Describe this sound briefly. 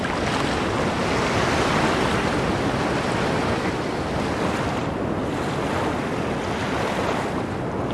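Sea water and wind: a steady rush of wave noise.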